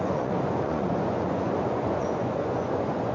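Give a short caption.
Wind blowing through Mediterranean stone pines, a steady even rushing hiss.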